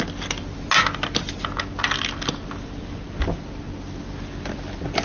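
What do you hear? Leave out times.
Irregular plastic clicks and clatters from a toy crane game being handled by hand: its button pressed, and small miniature prize boxes and plastic parts knocked together.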